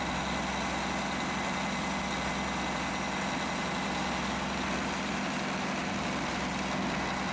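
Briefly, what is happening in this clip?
Scania diesel engine of a Bruks wood chipper running steadily under a constant load.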